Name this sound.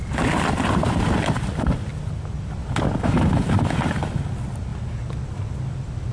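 dog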